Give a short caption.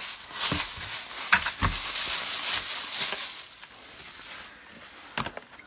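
Cardboard shipping box being opened and rummaged through.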